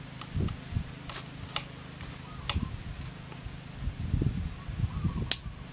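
Oysters being handled on a stone slab over a small wood fire: scattered light clicks and soft knocks as the shells are moved, with one sharp click about five seconds in.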